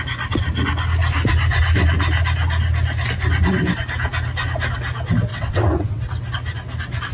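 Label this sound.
dog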